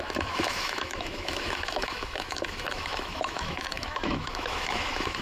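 Rain falling, scattered drops striking with irregular sharp taps.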